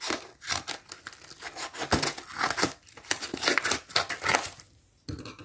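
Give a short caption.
Scissors snipping through a yellow padded paper mailer, with the paper tearing and crinkling as the package is pulled open: a series of short, irregular rips and rustles with a few brief pauses.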